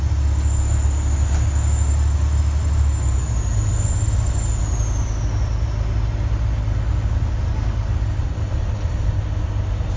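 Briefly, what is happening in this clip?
Scania N94UD bus's 9-litre DC9 inline-six diesel pulling under load, heard from inside the lower deck, with a loud high-pitched whistle from a leaking turbo.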